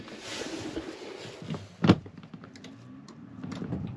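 A single heavy thunk in the cab about two seconds in, then a few light clicks as the ignition key is turned, with no engine cranking: the battery is dead.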